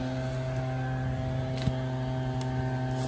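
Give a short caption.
An engine running at a steady speed.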